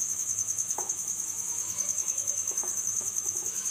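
A cricket chirping steadily in rapid, even pulses, high-pitched, with a few faint soft sounds of hands rubbing a crumbly flour-and-milk-powder dough mix.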